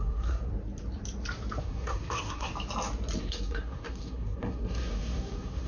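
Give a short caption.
Close-miked eating and food handling.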